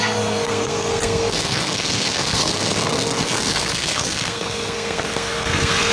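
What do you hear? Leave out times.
Vacuum cleaner hose with a narrow nozzle sucking up a heap of confetti, sequins and small grain-like debris from a rug.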